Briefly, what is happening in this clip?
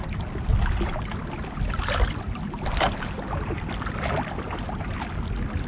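Small waves lapping and trickling against shoreline rocks.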